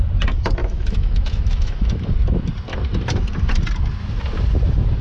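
Wind rumbling on the microphone, with a string of sharp clicks and knocks scattered through it, several close together in the first half.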